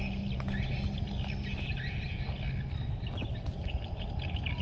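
Small birds chirping over a steady low background hum, the chirps thickest near the end.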